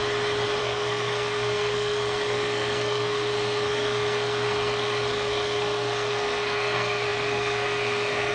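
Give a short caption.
Bench milling machine running with a steady whine over a constant hiss.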